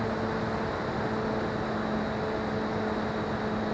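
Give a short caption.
An RC model plane's motor and propeller heard from its onboard camera: a steady hum at near-constant pitch over a rush of air.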